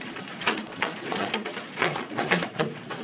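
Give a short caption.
Large hailstones pelting hard surfaces in a dense, continuous clatter of sharp impacts.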